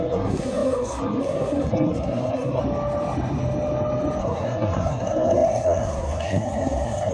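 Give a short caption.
Electric train accelerating away from a station, heard from inside the front car.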